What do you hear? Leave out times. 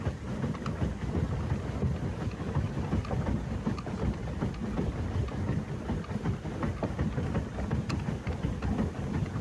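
Gusting low rumble of wind on the microphone over water splashing as a pedal boat is pedalled along.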